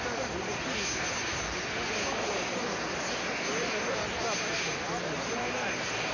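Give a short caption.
Steady noise of helicopter turbine engines running, with a thin high steady whine above it, under the voices of the recovery crew at work.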